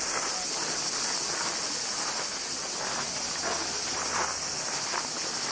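Steady, high-pitched buzzing chorus of cicadas in the trees, unbroken throughout, with faint scattered small sounds beneath it.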